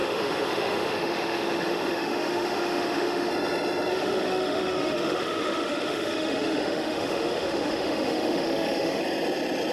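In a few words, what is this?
RC tractor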